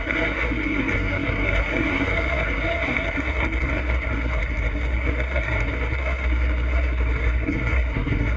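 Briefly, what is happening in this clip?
Hondo drag boat's big-block Chevy V8 running steadily under way, heard onboard with water and hull noise.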